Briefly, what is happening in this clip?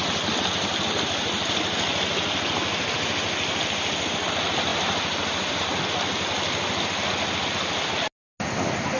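Shallow stream fed by hot-spring outflow, rushing over stones in a steady, even wash of water noise.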